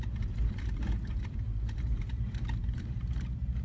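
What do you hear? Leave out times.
Inside the cabin of a 2004 Subaru Forester driving over a rough dirt track: the flat-four engine drones under load.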